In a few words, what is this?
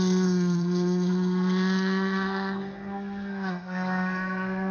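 rally car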